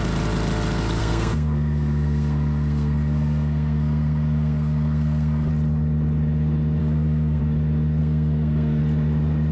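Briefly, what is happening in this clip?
Small Yamaha outboard motor running, pushing an inflatable boat along.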